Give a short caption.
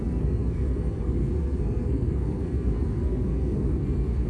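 Steady engine and airflow noise inside the cabin of an Airbus A320-232 in flight, deep and unbroken.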